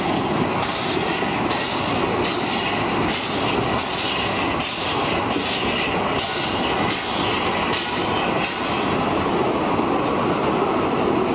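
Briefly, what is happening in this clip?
Narrow-gauge steam locomotive 99 773 and its coaches approaching and passing close by.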